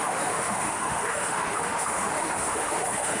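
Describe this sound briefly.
Shallow rocky stream running over small cascades between boulders: a steady splashing and gurgling of water with no let-up.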